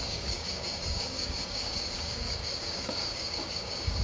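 Cicadas droning steadily in a high, slightly pulsing buzz, with irregular low rumbling on the microphone.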